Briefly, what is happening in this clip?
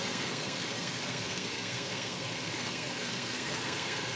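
Heavy rain on a moving car's roof and windshield with tyres hissing on the wet road, heard from inside the car.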